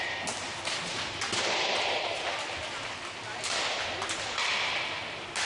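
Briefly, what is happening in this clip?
Inline hockey warm-up: repeated sharp cracks of sticks hitting the puck and of pucks striking the boards and goal, scattered irregularly throughout, with players' voices in between.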